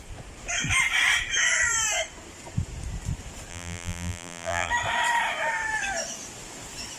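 Gamecocks (gamefowl roosters) crowing: one long crow about a second in and another about five seconds in.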